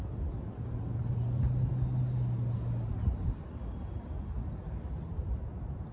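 Outdoor background rumble at a lakeshore, with a steady low hum from about half a second in until nearly three and a half seconds in.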